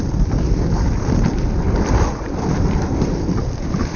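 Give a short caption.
Wind buffeting a pole-mounted action-camera microphone over the steady rumble of three-wheel inline skates with 110 mm wheels rolling on asphalt, with an occasional short knock.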